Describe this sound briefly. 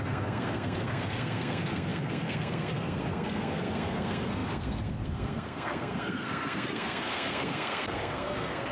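Mine-train roller coaster running along its steel track, a steady loud rumble and rattle of the train's wheels.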